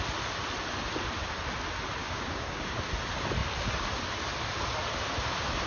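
Small waves washing steadily onto the shore, with wind rumbling on the microphone.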